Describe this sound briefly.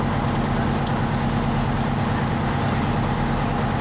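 Fire truck's diesel engine running at a steady speed, a constant heavy drone, as it powers the pump feeding the aerial ladder's water stream.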